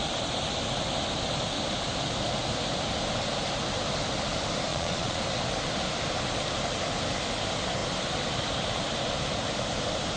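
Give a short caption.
River water rushing over a weir and rocks.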